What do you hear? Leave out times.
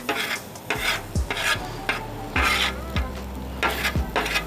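Metal spatula scraping and pushing scrambled eggs across the steel top of a Blackstone griddle in repeated short strokes, with the eggs sizzling underneath.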